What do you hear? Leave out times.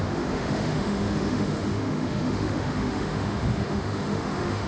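Twin turboprop engines of a DHC-8 Q300 (Dash 8-300) running while the aircraft taxis: a steady propeller drone with several low hum tones.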